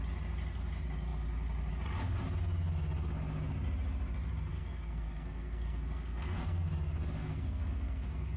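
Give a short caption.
Harley-Davidson Milwaukee-Eight 107 V-twin of a 2020 Road Glide running loud through baffled SharkRoad 4-inch slip-on mufflers, freshly started and idling, with a few throttle blips along the way.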